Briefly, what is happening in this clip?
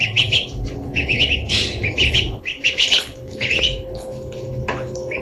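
Magpie ducklings peeping over and over, in quick runs of short, high calls.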